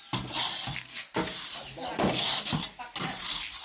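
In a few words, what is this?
rake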